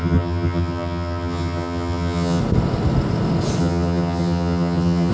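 Cummins 6.7 diesel engine of a Blue Bird All American school bus running out of sight, a steady low rumble that slowly grows louder.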